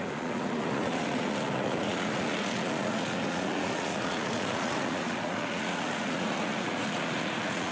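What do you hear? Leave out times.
A pack of hobby stock race cars running laps on a dirt oval, their engines loud and overlapping, the pitch rising and falling as cars accelerate off the turns and pass by.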